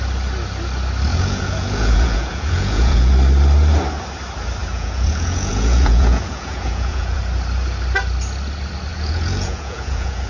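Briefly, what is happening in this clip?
Off-road 4x4 engine revving in repeated loud bursts, its pitch rising and falling.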